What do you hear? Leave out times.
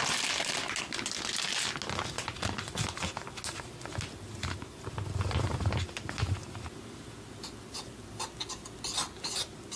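Paper flour bags crinkling and rustling in repeated bursts as cake flour and bread flour are handled and measured out.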